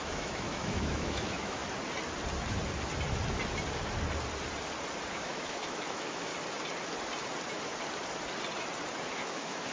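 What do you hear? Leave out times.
Heavy, dense rain falling steadily. Low rumbles come and go beneath it.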